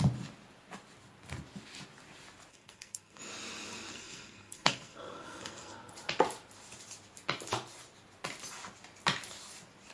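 Tarot cards being shuffled and handled, then laid out on a table: a string of sharp snaps and clicks, with a stretch of rustling shuffle about three and a half to six and a half seconds in.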